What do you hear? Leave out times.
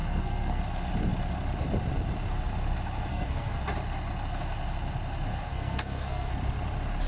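John Deere tractor's diesel engine running steadily while powering a Redlands round baler as it picks up and bales straw.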